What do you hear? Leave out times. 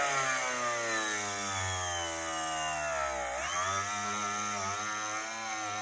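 Angle grinder with a thin cutting disc running at speed. Its motor pitch sags and recovers and wavers as the disc is pressed into the work.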